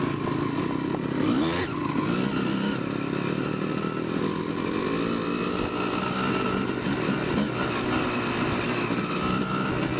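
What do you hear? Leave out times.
Off-road dirt bike engine riding a trail, its note climbing and dropping again and again as the throttle opens and closes through the gears.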